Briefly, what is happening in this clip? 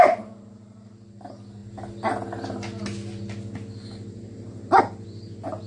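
Small shaggy dog barking at a kitten.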